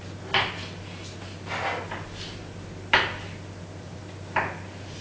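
Knife slicing small tomatoes on a wooden cutting board: three sharp knocks of the blade meeting the board, about a second and a half apart, with a softer run of little taps between the first two.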